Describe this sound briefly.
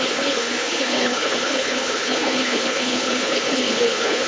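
Small personal blender running steadily with a wavering hum, its blade grinding a wet spice paste of chillies, shallots, garlic, ginger and candlenuts with a little water and oil.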